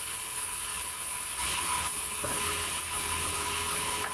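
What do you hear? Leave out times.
Large vertical sawmill band saw running steadily with a constant whine, its blade cutting through timber.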